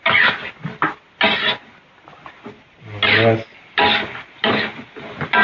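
A man's voice in short, broken bursts, about half a dozen, with hard silences between them.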